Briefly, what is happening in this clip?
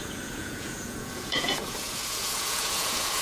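Mushrooms and onions frying in duck fat in an enamelled cast-iron pot, stirred with a few knocks and scrapes of the spatula against the pot.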